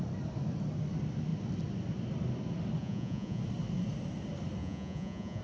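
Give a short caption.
Cabin running noise of a Mitsubishi Crystal Mover automated people mover travelling along its guideway.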